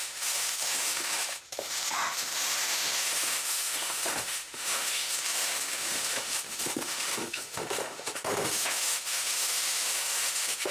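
Clear plastic bag crinkling and rustling, with cardboard scraping, as a boxed portable generator is pulled out of its packaging by hand; irregular crackles throughout.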